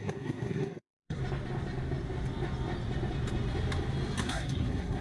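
A motor vehicle engine idling with a steady low hum amid street noise, with a few light clicks of a spoon on steel trays. The sound drops out completely for a moment about a second in.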